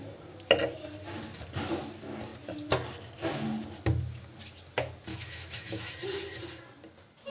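Steel kitchen utensils being handled at a counter: rubbing and scraping with a few sharp clinks about two seconds apart.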